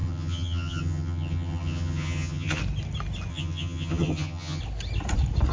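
Birds chirping over a steady outdoor background: a warbling call about half a second in and a quick run of repeated short notes around the middle. A couple of dull knocks come near the end.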